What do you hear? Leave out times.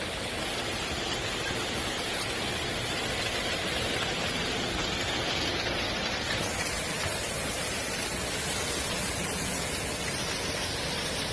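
Heavy rain and hail pelting down in a storm, a steady dense hiss.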